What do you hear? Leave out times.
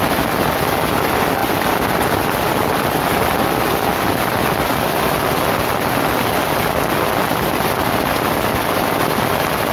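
Steady rain falling on a thatched roof of dried lontar (palmyra palm) leaves: a dense, even patter of drops with no thunder.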